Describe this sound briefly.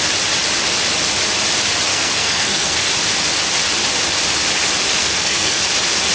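Steady rush of a waterfall, a dense hiss of falling water.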